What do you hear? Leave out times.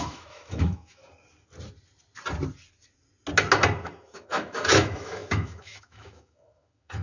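Metal roller-shutter hardware being handled as a bracket is hooked onto the spring pulley's crossbar: irregular scraping and rubbing with sharp knocks, in bursts with short pauses.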